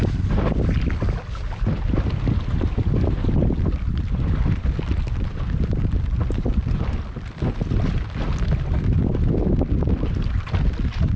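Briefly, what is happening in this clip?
Wind buffeting the microphone in gusts over choppy sea water splashing around a small inflatable boat.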